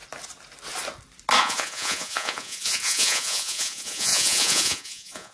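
Knife packaging being handled as a Spyderco box is opened and the knife unwrapped: crinkling and rustling of the wrapping for about three and a half seconds, starting suddenly and loudly about a second in.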